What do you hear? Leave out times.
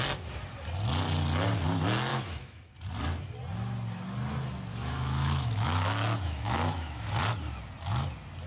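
Monster truck engine revving loudly in repeated throttle blasts, its pitch climbing and dropping again and again as the truck wheelies onto crushed cars and drives around the dirt arena.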